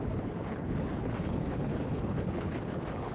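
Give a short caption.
Passenger train running at speed, heard from a carriage window: a steady rumble of wheels on rail mixed with wind rushing over the microphone, with scattered clicks.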